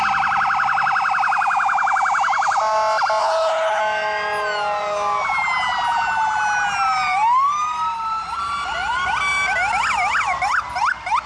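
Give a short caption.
Several fire-engine and emergency-vehicle sirens going at once as a procession passes, their rising and falling wails overlapping at different pitches.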